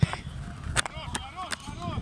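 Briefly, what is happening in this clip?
Men's voices shouting and calling out across an outdoor football pitch during play, over a low rumbling background.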